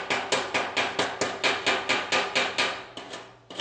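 Hammer striking the steel of a freshly welded trailer fender in a fast, even rhythm of about four to five blows a second, thinning out and stopping near the end.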